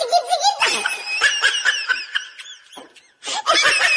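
High-pitched laughter in quick repeated pulses. It fades out a little past the middle, then starts again shortly before the end.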